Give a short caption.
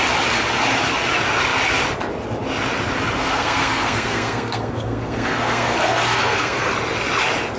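Bull float sliding back and forth over wet, freshly poured concrete: a long, even swishing that swells with each stroke and dips briefly where the float changes direction.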